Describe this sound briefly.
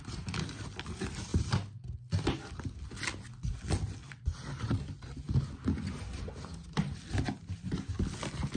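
Cardboard shipping box being opened with a kitchen knife: the blade scraping and slicing through packing tape, and the box knocking and thudding as it is handled.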